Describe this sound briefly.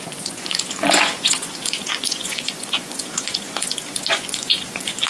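Six-week-old Bengal kitten chewing a raw pinkie mouse.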